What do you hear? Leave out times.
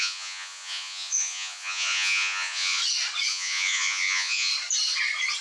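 Yellow-faced parrots squawking and chattering: a near-continuous run of harsh calls and short sharp notes, rising and falling in loudness.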